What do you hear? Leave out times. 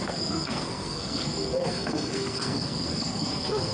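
Steady, high-pitched drone of insects (crickets or cicadas).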